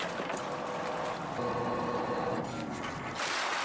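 Oyster harvesting machinery running steadily as ropes of farmed oysters are hauled up onto the boat. About three and a half seconds in, a loud rush of water and shells lasting about half a second as a cluster of oysters drops off the rope.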